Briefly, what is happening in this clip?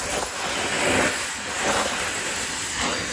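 Carpet extraction stair tool pulling air and water through stair carpet: a steady loud hiss of suction that swells and fades as the wand is pushed and drawn across the treads.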